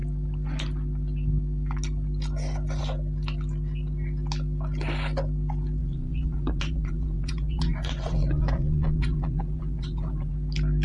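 Close-miked chewing with wet lip-smacking and finger-sucking as goat-foot meat is eaten by hand. The sound comes as many short, scattered smacks and clicks over a steady low hum.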